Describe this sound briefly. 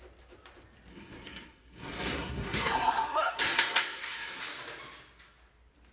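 A door bangs open.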